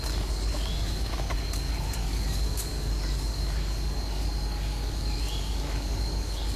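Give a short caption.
Forest ambience: an insect drones on one steady high note, over a low rumble.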